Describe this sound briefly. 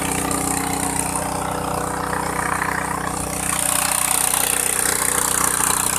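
Engine-driven water pump running steadily while it drains a dammed stream pool, with water gushing and splashing from its discharge hose.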